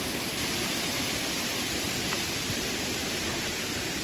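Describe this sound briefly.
Waterfall pouring over layered rock ledges into a shallow pool.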